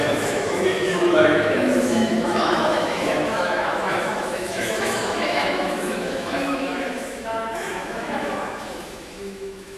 Soundscapes > Indoors
LNDN SOUNDS 013
Some snippets of talking recorded in an art gallery in central London. lots of overlapping echoing voices, mostly indecernable. Recorded with a Zoom H6